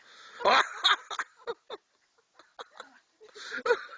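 A person chuckling softly, a run of short breathy bursts about a second in and another near the end.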